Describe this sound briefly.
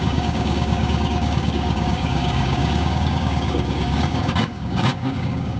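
V8 muscle-car engine and exhaust running loudly at low cruising speed, the note rising and falling several times as it pulls away and eases off, with a few short knocks.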